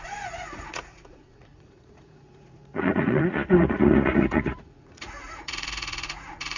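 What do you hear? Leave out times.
Ford F-250's 6.4 Power Stroke diesel failing to start on a very dead battery.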